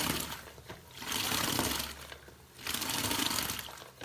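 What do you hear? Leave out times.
Tornado Mop 360 spin mop being pumped: each push of the handle spins the mop head in the bucket's wash water.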